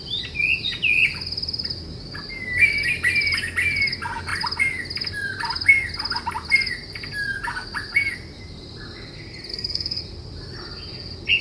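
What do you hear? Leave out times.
Several songbirds singing in a meadow chorus: quick whistled phrases and falling notes, sometimes overlapping, over a steady high pulsing chirr.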